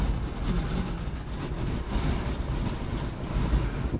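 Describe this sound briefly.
Strong wind buffeting the microphone: a gusty low rumble that rises and falls.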